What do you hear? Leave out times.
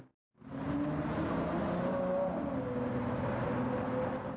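Sports cars driving past on a city street in three short clips, each with a steady low engine note over tyre and traffic noise, and each cutting off abruptly. One of the cars is a McLaren convertible.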